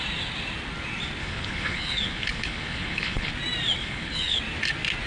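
Bird chirps: short, high notes that fall in pitch, coming in pairs, over a steady background hiss, with two sharp clicks close together about five seconds in.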